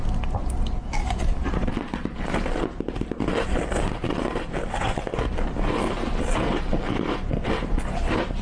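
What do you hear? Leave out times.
Ice cookies (flat pieces of ice) being bitten and chewed, with continual crunching and many irregular sharp cracks as the ice breaks between the teeth.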